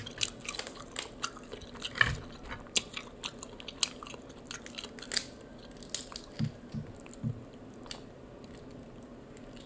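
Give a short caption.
Boiled crawfish being peeled and eaten: faint, scattered clicks and crackles of shell breaking, with chewing.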